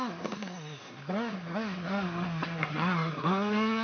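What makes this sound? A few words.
rally car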